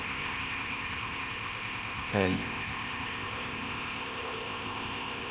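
Steady shipboard electrical hum with several constant pitches. A brief soft sound comes about two and a half seconds in.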